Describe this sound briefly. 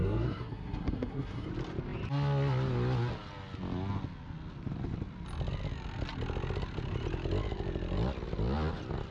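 Trials motorcycle engines revving in short blips, the pitch rising and falling again and again as the bikes are ridden up and over rock steps.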